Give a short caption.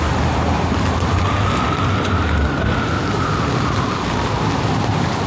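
Emergency vehicle siren in a slow wail.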